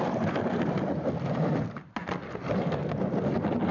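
Skateboard wheels rolling on a plywood halfpipe, a steady loud rumble that breaks briefly twice, with a sharp clack a little over one and a half seconds in.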